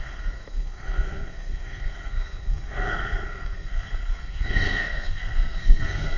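Rapid, heavy breathing by a paintball player, about two breaths a second, with two louder breaths about three and five seconds in.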